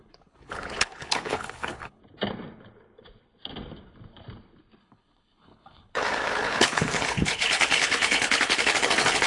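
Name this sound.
impacts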